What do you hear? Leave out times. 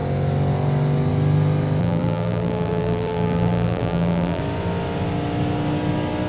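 Audi RS6 C7's 4.0 TFSI V8, converted to a single Garrett G42-1200 turbo, at full throttle on a chassis dyno, its note rising slowly as the revs climb through the upper range. It is running on low boost, about 0.8 bar.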